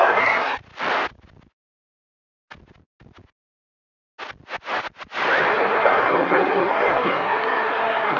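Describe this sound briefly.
CB radio receiver on channel 28 picking up long-distance skip: garbled, unintelligible voices buried in heavy static.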